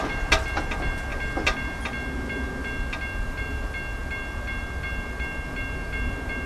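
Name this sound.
train horn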